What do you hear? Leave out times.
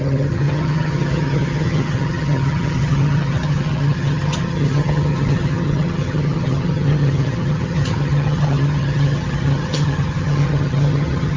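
Steady low rumble of indoor background noise, with a few faint clicks.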